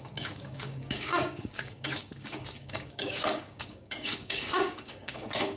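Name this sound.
spatula scraping pan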